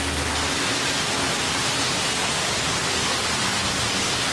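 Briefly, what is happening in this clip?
Water from a wall fountain spilling down a stone wall into a pool, making a steady hiss.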